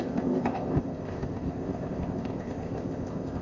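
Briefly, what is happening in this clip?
Baggage trolley wheels rolling steadily over a hard tiled floor.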